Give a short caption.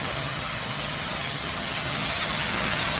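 Hess articulated trolleybus driving past close on a wet road: tyre hiss and street traffic noise swell as it nears and passes.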